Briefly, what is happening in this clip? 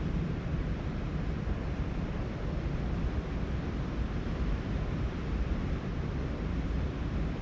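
Wind buffeting a GoPro Max's microphones: a steady, unbroken low rumble.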